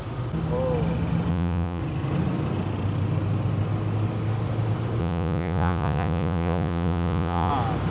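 Auto-rickshaw engine running, heard from inside its open passenger cabin while riding through traffic: a steady low hum whose pitch steps down about two and a half seconds in and then holds.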